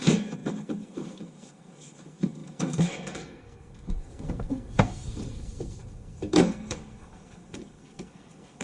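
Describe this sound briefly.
A thick electrical cable being handled and fed through conduit into a metal breaker panel: irregular rubbing and scraping with scattered knocks and clicks against the enclosure.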